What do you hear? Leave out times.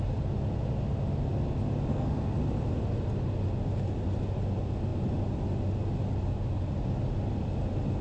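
Interior of a car cruising at steady highway speed: a constant low engine and road drone that holds one pitch throughout.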